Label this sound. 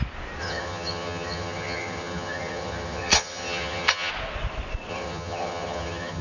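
air rifle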